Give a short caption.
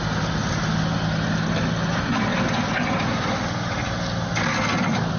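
New Holland LS185B skid steer loader's diesel engine running as the machine drives and turns on gravel.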